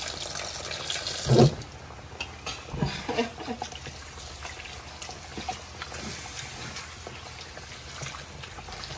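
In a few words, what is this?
pouring liquid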